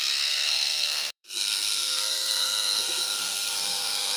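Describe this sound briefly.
DCK electric jigsaw cutting a curve through a thick wooden plank, its motor running with a steady whine.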